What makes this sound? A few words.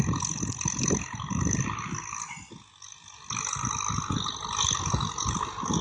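wind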